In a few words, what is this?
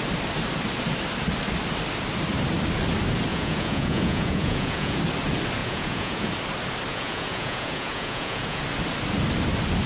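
thunderstorm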